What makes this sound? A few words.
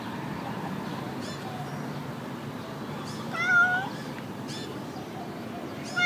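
cat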